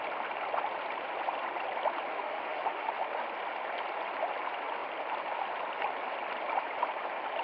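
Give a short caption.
Shallow stream flowing over stones: a steady rush of water with small splashes here and there.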